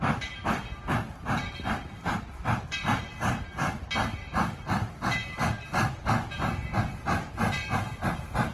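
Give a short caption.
Steam locomotive pulling away.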